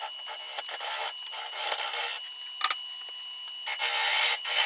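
A bowl gouge cutting a spinning spalted sugar maple bowl blank on a wood lathe, rough-turning it. The shavings come off as irregular scraping hisses, with louder, longer cuts about four seconds in, over a faint steady high whine.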